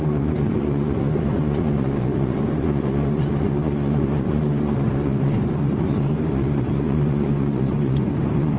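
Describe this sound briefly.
Steady low rumble of an Airbus A220-100 heard from inside the passenger cabin in flight: engine and airflow noise from its Pratt & Whitney PW1500G geared turbofans.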